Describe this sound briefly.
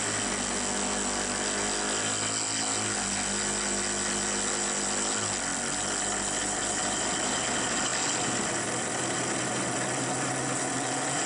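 Chinese mini lathe running under load while a 3/4-inch HSS twist drill bores into 316 stainless steel: a steady, loud mix of motor running and drill cutting.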